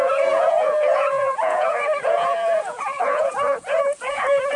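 A pack of beagles baying, several voices overlapping in a continuous chorus of howling bays. This is the cry of hounds running a rabbit's track.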